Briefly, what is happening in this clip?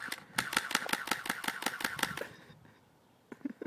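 Orange-tipped toy rifle firing in full-auto bursts of rapid, even clicking.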